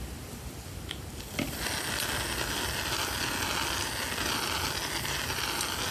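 Aerosol foam can spraying, a steady hiss that starts about one and a half seconds in after a few light clicks as the can is handled.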